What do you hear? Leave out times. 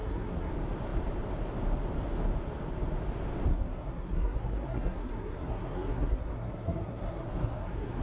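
Steady rumble of a Jeep Grand Cherokee driving at road speed, heard from inside the cabin: low road and engine noise with no distinct events.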